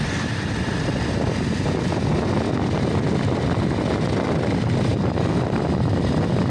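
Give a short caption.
A vehicle driving along a mountain road: steady engine and road noise with rushing wind on the microphone.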